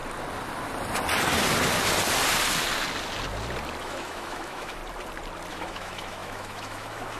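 Water splashing and rushing as an SUV drives through a river ford, swelling loudly about a second in, then settling to a steadier, quieter rush with a faint low hum.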